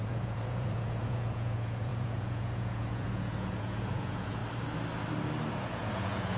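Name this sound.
car engine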